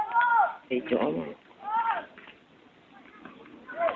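Civet giving two short mewing calls about a second and a half apart, each rising then falling in pitch, with a lower, rougher sound between them.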